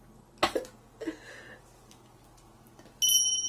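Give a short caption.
A person coughing and sniffing in short, sharp bursts, several times, as ground pepper irritates her nose.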